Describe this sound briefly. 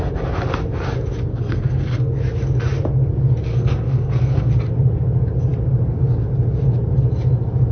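Cardboard gift box being opened and an inner box slid out by gloved hands: faint scattered rustles, scrapes and light taps of card and paper.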